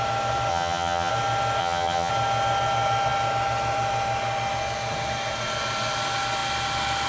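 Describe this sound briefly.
Steady whir with a high, steady electrical whine and a low hum, from an Allen-Bradley PowerFlex 70 variable frequency drive running on test.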